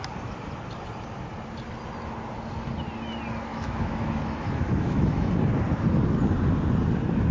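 Outdoor background noise: a low, rough rumble that swells about halfway through, with faint high chirps repeating every half-second or so.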